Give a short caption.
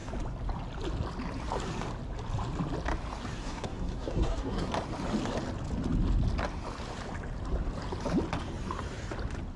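Pool water sloshing and splashing as a cleaning tool on a long pole is worked through it, with many sharp clicks and knocks scattered irregularly throughout.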